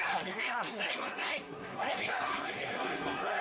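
Several people's voices talking over one another: crowd chatter.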